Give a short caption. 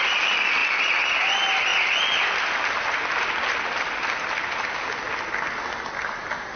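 Audience applauding and cheering with high whoops.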